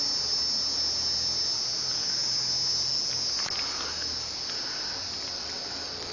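Hieroglyphic cicada (Neocicada hieroglyphica) calling: a steady high-pitched buzz, over a low steady hum. Two sharp clicks, one right at the start and a louder one about three and a half seconds in.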